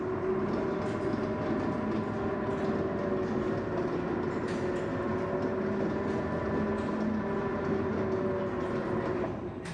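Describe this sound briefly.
Plastic pipe coiler machinery running: a steady mechanical drone carrying several held whining tones that waver slightly in pitch.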